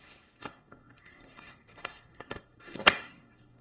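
A kraft paper string-and-button envelope being unwound and opened by hand: faint paper rustling with a few sharp clicks, the loudest about three seconds in.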